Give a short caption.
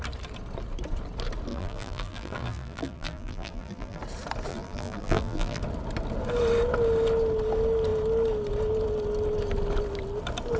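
Electric kick scooter under way on rough asphalt: a steady low rumble of wind and tyres with scattered clicks and rattles.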